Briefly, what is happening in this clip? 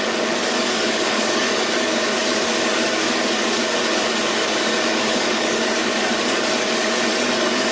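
Steady mechanical whir of a running film projector, with a constant hum tone and no change throughout.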